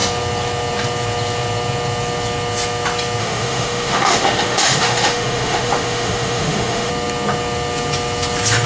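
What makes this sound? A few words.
hand tools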